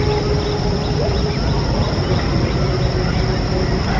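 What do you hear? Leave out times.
Low, steady rumble of an electric-hauled express train still some distance away and approaching.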